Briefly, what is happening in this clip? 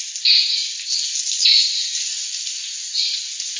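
Forest ambience.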